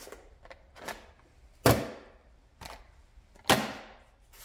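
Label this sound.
objects on table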